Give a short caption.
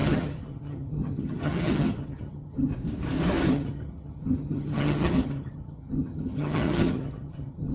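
GE GTW720 high-efficiency top-load washer agitating a load of pillows, bedding and clothes.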